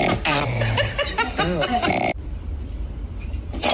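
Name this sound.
animal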